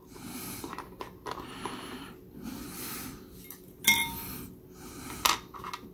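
Small hard plastic figure parts being handled and tapped together: a few light clicks, with a sharper clink about three and a half seconds in and another click near the end.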